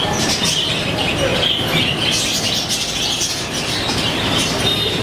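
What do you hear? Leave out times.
A large flock of budgerigars chattering: a dense, unbroken mass of high chirps and warbles, over a steady low rumble.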